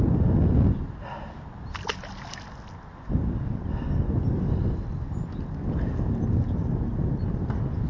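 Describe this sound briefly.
Wind rumbling on the microphone of a body-worn camera, mixed with handling noise, while a freshly caught pickerel is let back into the water.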